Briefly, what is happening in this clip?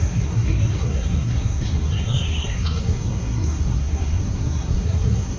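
Outdoor ambience.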